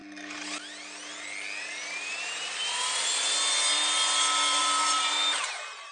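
Electric mitre saw spinning up with a rising whine and cutting through MDF picture-frame moulding to square off its end, then switched off and winding down near the end.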